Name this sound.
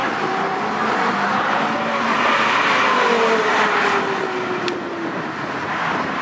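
sports car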